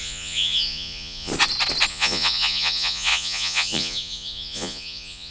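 Small birds chirping and tweeting, many short high calls overlapping, with a run of quick ticks between about one and a half and three and a half seconds in.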